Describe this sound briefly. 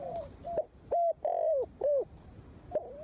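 Spotted dove cooing over and over, the stuttering coo used as a trapping decoy call.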